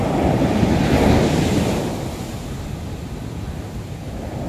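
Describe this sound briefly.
Heavy sea surf breaking and washing up the sand, from large waves in a rough sea.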